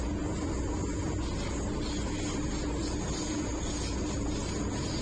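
MTR Tsuen Wan Line M-Train electric multiple unit running, heard from inside the carriage: a loud, steady rumble with a constant hum over it.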